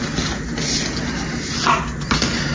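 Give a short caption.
Pokémon trading cards being handled and slid past each other in the hands: a few faint, scattered clicks and soft rustles.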